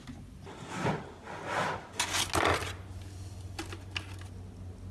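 Handling noise from fishing gear being moved about: a few rustling swells, then one loud rustle about two and a half seconds in, followed by a couple of light clicks.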